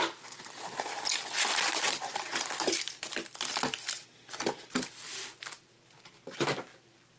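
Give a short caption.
A cardboard trading-card box being opened and its foil-wrapped card packs handled and set down on a table: foil crinkling, cardboard scraping and sharp knocks.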